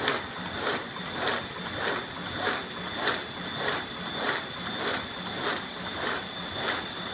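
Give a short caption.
GUR-iS PSR-900 bag-making machine running.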